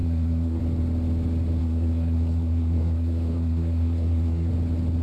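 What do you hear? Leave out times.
Piper PA-28's four-cylinder Lycoming engine and propeller droning steadily in cruise flight, heard inside the cabin: a loud, even low hum with a higher steady tone over it and rushing air noise.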